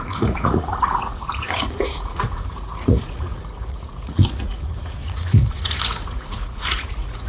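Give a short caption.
Water sloshing, splashing and dripping in a bucket as gloved hands work a plaster-filled tin-can mould under water, breaking the plaster investment away from a metal casting. Small knocks and splashes come irregularly.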